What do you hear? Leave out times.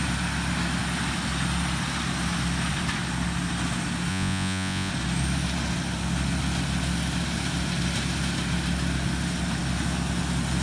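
Isuzu 6HK1 six-cylinder diesel engine of a TAMCO S7000 combine harvester running steadily while harvesting corn, with the machinery's steady whir. It grows gradually louder as the machine comes closer.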